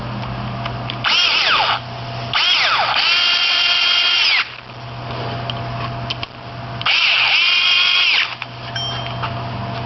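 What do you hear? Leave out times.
Cordless screwdriver driving the screws that fasten the mounting bracket to an oil preheater cartridge: three short runs of motor whine, each rising in pitch as it spins up and dropping as it stops.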